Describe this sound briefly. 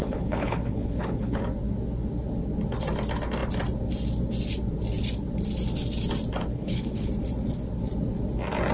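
Cardinham Killigrew shavette blade scraping through lathered stubble in many short strokes, over a steady low hum.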